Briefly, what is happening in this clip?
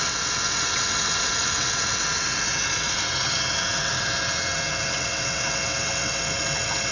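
Small liquid-circulation pump and ultrasonic transducer running in a water tank.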